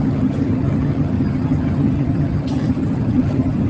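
Steady low machine hum, with a single sharp click near the end.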